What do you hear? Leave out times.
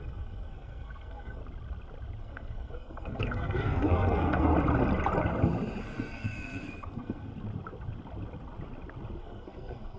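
Scuba diver breathing through a regulator, heard underwater.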